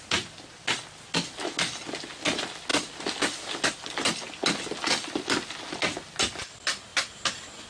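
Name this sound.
hand tool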